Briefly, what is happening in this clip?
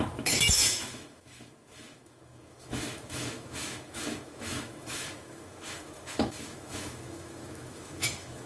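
Metal spatula clattering and scraping against an iron tawa while a stuffed paratha is turned and pressed.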